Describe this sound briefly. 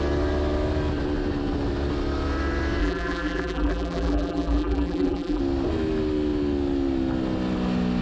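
Aprilia Tuono V4 1100 Factory's V4 engine pulling through the gears on a twisty road, its pitch climbing and falling several times as the rider rolls on and off the throttle and shifts, over a steady low wind rumble.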